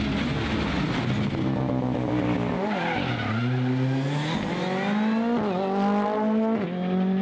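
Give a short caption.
Ford Fiesta R5 rally car's turbocharged 1.6-litre four-cylinder engine revving hard at speed, its pitch climbing and dropping back sharply at each gear change, several times over.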